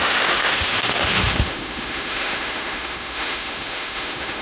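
Plastic bubble wrap rustling and crinkling as it is unfolded by hand, with a few sharp crackles in the first second and a half, then only faint rustling.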